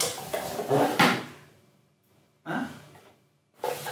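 Cardboard box being opened: the lid scrapes and rubs as it is slid off, then goes quiet, with a short scuff in the middle and papers rustling near the end.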